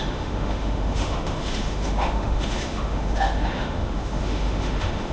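Pieces of diced apple dropped by hand into a small metal saucepan: faint, scattered taps and clinks, a few seconds apart.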